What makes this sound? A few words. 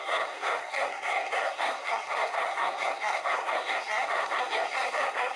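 model train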